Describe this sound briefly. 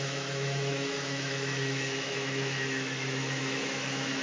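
Riding lawn mower engine running steadily, loud and even.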